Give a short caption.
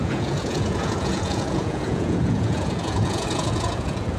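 A train of tank wagons hauled by Class 37 diesel locomotives pulling away past the listener, the locomotives' English Electric engines running under the steady noise of wagons rolling and wheels clacking over rail joints.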